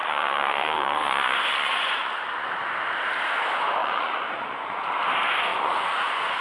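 Road traffic noise: a steady rushing of tyres and wind that swells and eases every couple of seconds.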